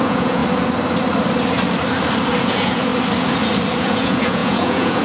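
Steady roar of a restaurant wok stove's high-flame burner, with a faint steady hum.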